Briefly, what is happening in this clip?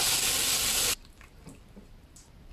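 Diced vegetables sizzling in a hot frying pan as they are stirred with a plastic spatula, with a few scrapes of the spatula.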